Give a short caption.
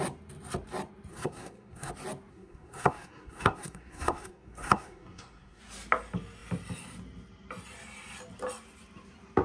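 Chef's knife chopping vegetables on a wooden cutting board.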